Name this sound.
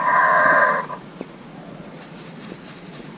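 chicken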